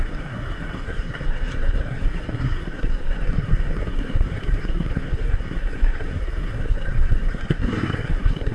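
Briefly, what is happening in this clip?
2006 Beta RR450 four-stroke single-cylinder dirt bike engine running at low trail speed, heard from a camera mounted on the bike, its note rising and falling as the throttle opens and closes. Occasional knocks and rattles come from the bike over rough ground.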